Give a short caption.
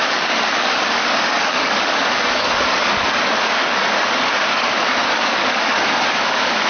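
Steady rush of river water spilling over the edge of a low concrete weir in a thin cascade.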